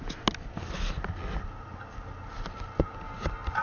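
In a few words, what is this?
clicks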